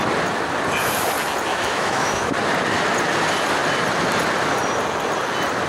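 Wind rushing over an action camera's microphone on a paraglider in flight: a steady rushing that swells and eases, with a short click about two seconds in.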